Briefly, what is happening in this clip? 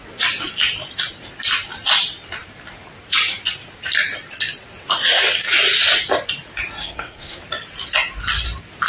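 Close-up chewing and crunching of crispy fried fish: irregular crackly bites and chews.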